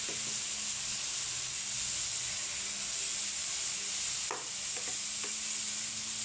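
Broccoli and carrots frying in a hot pan, a steady sizzling hiss, with one sharp click about halfway through.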